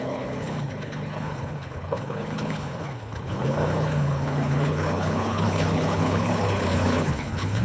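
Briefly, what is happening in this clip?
Trophy truck race engines revving hard and easing off again and again as the trucks power across rough dirt.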